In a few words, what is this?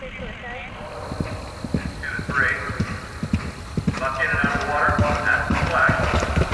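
horse hooves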